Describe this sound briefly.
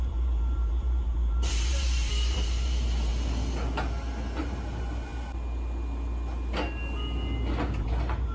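Sotetsu 9000 series electric commuter train standing at a station, heard from inside the car.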